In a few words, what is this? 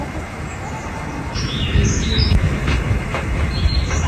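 songbird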